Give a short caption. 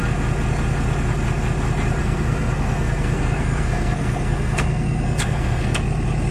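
Vehicle engine running steadily.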